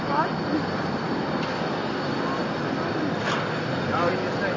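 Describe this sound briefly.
Steady city street noise of traffic, with faint distant voices talking now and then.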